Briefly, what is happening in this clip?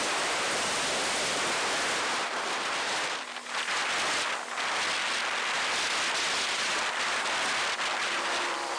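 Car driving, heard through a small action camera's built-in microphone.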